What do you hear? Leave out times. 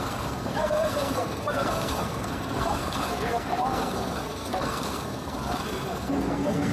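Military truck engine running at idle, a steady low rumble, under indistinct voices talking.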